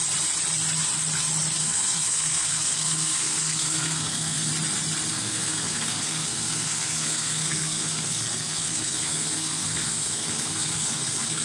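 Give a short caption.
Tap water pouring steadily into a tub of iced water and over a plastic basket of shucked scallops, a constant splashing gush. A steady low hum runs underneath.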